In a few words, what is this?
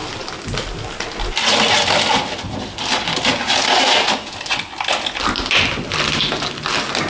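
shop vacuum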